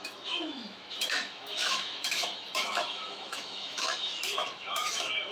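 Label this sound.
ladle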